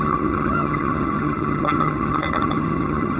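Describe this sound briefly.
Jet airliner's engines and airflow heard from inside the passenger cabin during the climb after takeoff: a steady rushing noise.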